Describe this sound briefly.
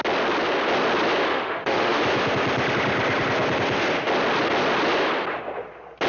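Rapid, continuous gunfire from a TV war-film battle scene, a dense stream of shots.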